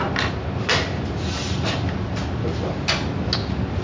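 Drawing on paper: about six short, sharp strokes a second or so apart, over a steady low hum.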